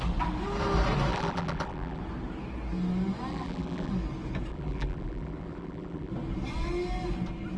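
Electric forklift's motors and hydraulics running as the mast and forks are manoeuvred: a steady low hum with short rising and falling whines, and a sharp clunk near the end.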